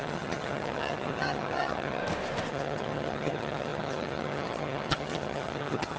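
Steady arena crowd noise with a few sharp slaps of gloved punches landing, the loudest about five seconds in, and faint shouts in the background.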